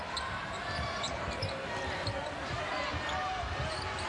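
Basketball being dribbled on a hardwood court, with repeated thuds, over the noise of an arena crowd with voices in it. Short, sharp squeaks are scattered through.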